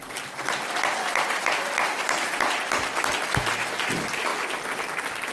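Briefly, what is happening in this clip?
Audience applauding.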